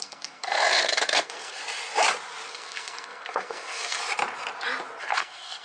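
A small hand-held box cutter slicing through packing tape along a cardboard box, a longer rasp about half a second in, followed by cardboard flaps being pulled open with short sharp scrapes and rustles.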